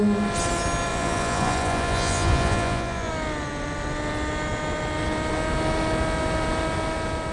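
Multicopter's electric motors and propellers whining steadily, heard through its onboard camera. The pitch rises and falls briefly at the start, dips about three seconds in, then holds and fades out at the end.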